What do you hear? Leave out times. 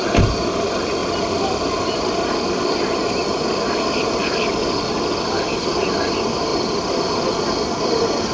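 A steady chorus of crickets chirping.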